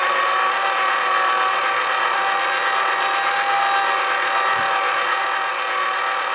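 The small electric motor of a toy pottery wheel running at steady speed, giving an even, high-pitched whine.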